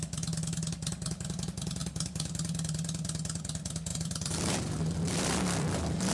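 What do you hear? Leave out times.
2002 Harley-Davidson Road King's fuel-injected V-twin, bored out to 95 cubic inches, running through Wild Pig aftermarket mufflers.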